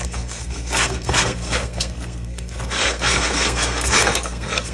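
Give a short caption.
A large knife sawing through a rack of barbecue-smoked ribs held up with tongs: irregular rasping, scraping strokes.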